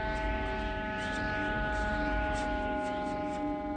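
A sustained ambient drone of background score: several steady held tones over a low rumble, unchanging throughout.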